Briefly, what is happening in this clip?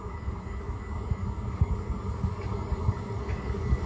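Double-deck regional electric train (Trenitalia Rock) approaching and running past close by.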